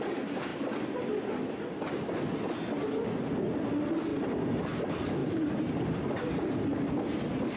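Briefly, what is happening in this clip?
Freight train of ballast hopper cars rolling past, wheels clicking steadily over the rail joints.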